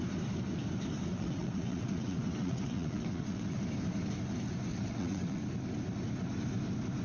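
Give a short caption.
Republic P-47D Thunderbolt's Pratt & Whitney R-2800 Double Wasp 18-cylinder radial engine idling steadily on the ground, propeller turning.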